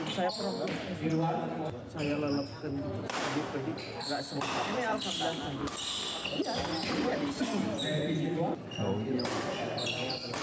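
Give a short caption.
Badminton doubles rally in an indoor hall: repeated sharp racket strikes on the shuttlecock and players' footwork on the wooden court, with spectators talking throughout.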